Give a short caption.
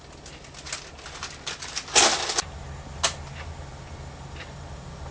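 Kitchen handling noises: knocks and the crinkling of a plastic cookie wrapper being handled and opened.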